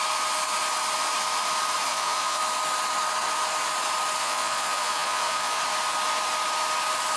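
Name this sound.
hair dryer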